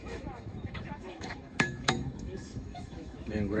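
Voices in the background, with two sharp clicks about two seconds in, half a second or less apart; a man's voice begins close by near the end.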